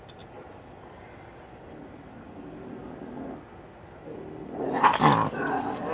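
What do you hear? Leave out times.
Bobcat caught in a foothold trap growling.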